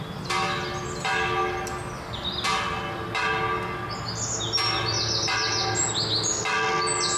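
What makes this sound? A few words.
church bell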